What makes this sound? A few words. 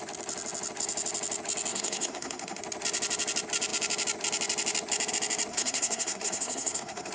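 tape printer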